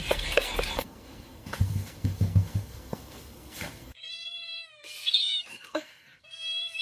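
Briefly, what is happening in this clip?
Cat meowing.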